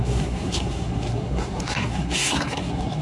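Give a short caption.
A package being torn open and its wrapping crumpled by hand, in dense crackly rustles that thin out to a few sharp crinkles later.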